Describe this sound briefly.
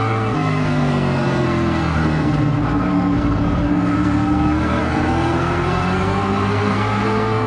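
Vintage modified race car's V8 engine heard from inside the cockpit under racing load.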